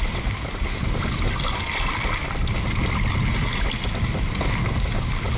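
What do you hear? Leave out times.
Kayak paddle strokes splashing and dripping beside a sit-on-top kayak, over a low, uneven rumble.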